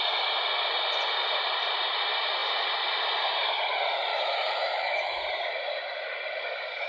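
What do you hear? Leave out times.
Uniden Bearcat handheld scanner on the 145.800 MHz ISS downlink with its squelch open on static: a loud, steady FM hiss with faint wavering tones in it and no voice.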